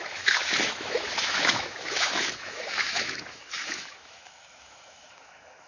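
Irregular rustling and scuffing noise from a handheld phone being moved about in the rain for about four seconds. It stops suddenly, leaving only a faint steady hiss of rain falling on a stream.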